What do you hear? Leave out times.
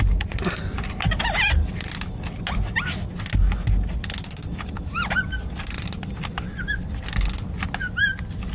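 Ratchet clicking in short runs on the tight, rust-seized starter terminal bolt of a Kubota tractor as it is worked loose.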